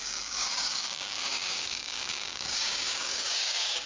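Clear protective plastic film being peeled off a PC case's dark mirror front panel: a continuous high-pitched noise that breaks off briefly about four seconds in.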